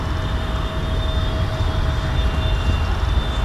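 Boeing 787-8 Dreamliner's jet engines on final approach: a steady rumble with a thin steady whine over it, growing slowly louder as the airliner nears.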